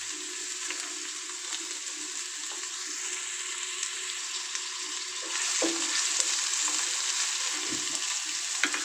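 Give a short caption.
Chopped onions sizzling in hot oil in a kadhai.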